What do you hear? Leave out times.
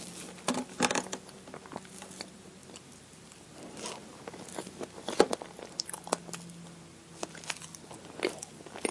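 Close-miked eating of strawberry shortcake: wet chewing and lip smacks on soft sponge and whipped cream, with irregular sharp clicks and scrapes as a metal fork cuts into the cake against a plastic tray.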